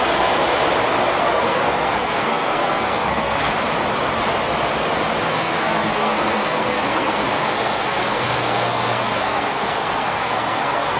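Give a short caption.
Steady outdoor background noise: an even hiss with a faint hum and no distinct events, typical of distant traffic.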